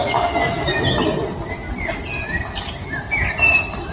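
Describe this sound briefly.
Several songbirds chirping and singing in woodland, short calls and warbled phrases overlapping throughout.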